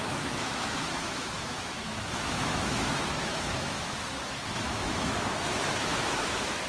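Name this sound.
sea waves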